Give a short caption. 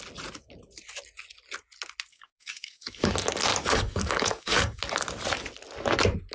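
Hands kneading and squeezing a large mass of glossy slime: rapid wet clicks, pops and crackles. They come in runs.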